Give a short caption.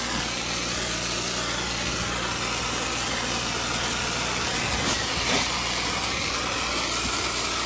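Pressure-washing rig's engine running steadily, with a continuous hiss of water spray over it.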